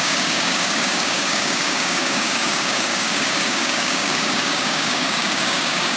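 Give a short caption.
Small waterfall with water rushing steadily over stone, an even hiss that does not change.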